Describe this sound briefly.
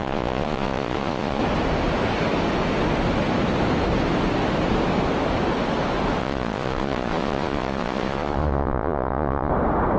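Surf washing onto a beach mixed with wind rumbling on the microphone: a steady rushing noise.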